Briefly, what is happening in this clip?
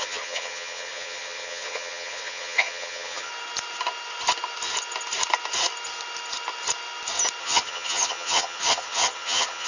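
Hand assembly work on the plucker's metal frame and plastic barrel: scattered clicks and taps of tools and parts being handled.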